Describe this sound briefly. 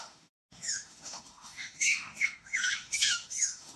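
Macaque screaming in distress while being attacked and pinned by another monkey.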